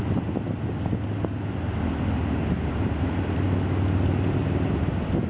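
Wind buffeting the microphone in a steady low rumble, with ocean surf breaking behind it.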